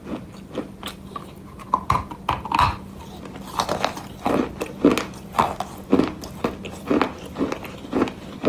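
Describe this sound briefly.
A Russian chalk egg being bitten and chewed close to the microphone: a continuous run of irregular crunches.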